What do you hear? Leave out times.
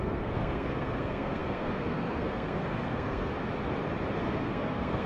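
Steady seaside ambience: an even rush of wind and surf with no distinct events.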